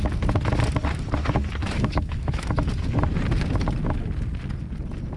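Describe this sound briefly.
Pivot Firebird mountain bike descending a rocky trail at speed: heavy wind buffeting on the camera microphone, with tyres crunching over rock and gravel and the bike rattling in quick clicks.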